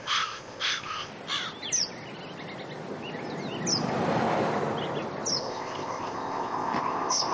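A crow cawing repeatedly in quick succession, then short high bird chirps over outdoor ambience that grows louder. A single sharp crack of a cricket bat hitting the ball comes about six and a half seconds in.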